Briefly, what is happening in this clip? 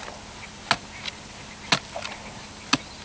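Handheld ferret locator receiver ticking.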